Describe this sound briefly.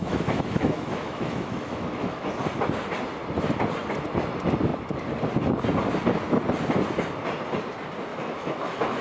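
Freight train's container wagons rolling past on the rails as the train pulls out, their wheels making a dense, continuous clatter.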